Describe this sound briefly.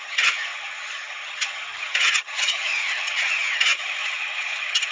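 Sharp clicks at irregular intervals, sometimes two or three close together, over a steady thin hiss with no low end.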